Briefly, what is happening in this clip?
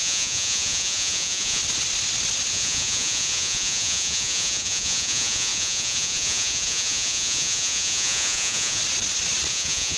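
Steady, loud rushing hiss of wind and road noise at a motorcycle-mounted camera while riding at speed; no engine note stands out.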